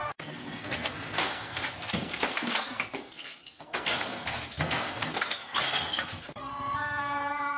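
Glass and household objects crashing and breaking as they are struck with a stick: a dense run of hits and shattering lasting about six seconds. Just before it starts and after it cuts off, plastic toy horns blow in steady held tones.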